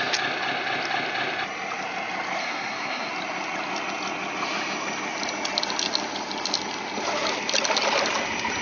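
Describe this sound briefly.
Steady mechanical whirring from an RC semi truck, its smoke kit running, over running creek water. The sound shifts abruptly several times.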